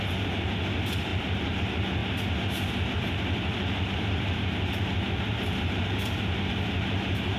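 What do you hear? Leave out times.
GE diesel-electric locomotive of Thailand's GEA class idling steadily at a standstill, a loud, even engine hum.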